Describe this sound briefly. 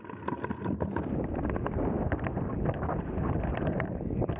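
Dirt jump bike rolling fast down a steep dirt chute: tyres running over loose dirt and leaf litter, the chain and frame rattling and knocking over the bumps.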